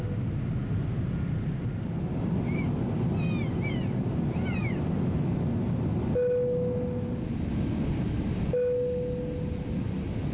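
Airliner seatbelt-sign chime: a single low 'bing' tone at the start, again about six and a half seconds in and again about eight and a half seconds in, each ringing out for about a second over loud, steady cabin air and engine noise. About three and a half to four and a half seconds in, a few short high squeals rise and fall.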